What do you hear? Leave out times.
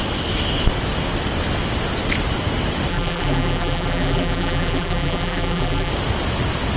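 Steady high-pitched chorus of night-singing insects, continuous throughout.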